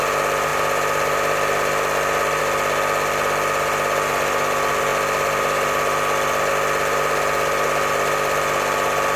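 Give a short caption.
8mm cine film projector running steadily: a constant mechanical hum with fixed tones and a faint, evenly repeating low pulse.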